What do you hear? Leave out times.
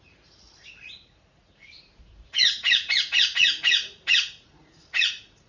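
Indian ringneck parrot squawking.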